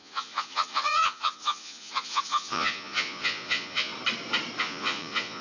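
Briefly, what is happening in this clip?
A domestic hen clucking in quick runs.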